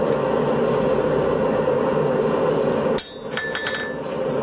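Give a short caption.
Hand hammer striking spring steel on an anvil in a string of blows. About six of them ring out clearly.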